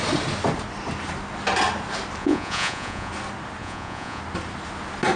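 Wooden boards being handled on a workbench: a few scattered knocks and short rustles, the sharpest knock about five seconds in.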